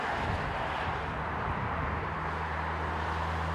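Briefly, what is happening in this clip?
Boeing 777-300ER's GE90 turbofan engines on final approach to landing.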